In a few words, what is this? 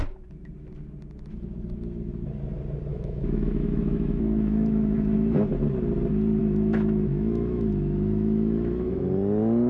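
motorcycle engine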